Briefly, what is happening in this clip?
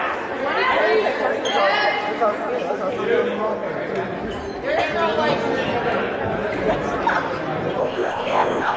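Many people talking at once in a school gymnasium, a steady babble of spectators' and players' voices with no single voice standing out.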